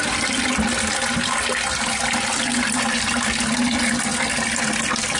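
Engine coolant draining from the radiator drain plug, a thin stream with drips splashing steadily into a plastic bucket.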